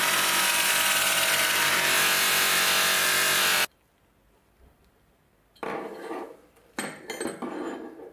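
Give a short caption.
Bench grinder wheel grinding and polishing a steel shaft turned in a drill chuck.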